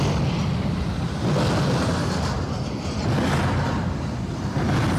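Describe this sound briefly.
Double-stack intermodal well cars rolling past close by.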